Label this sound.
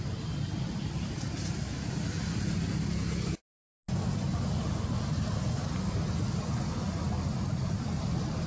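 background rumble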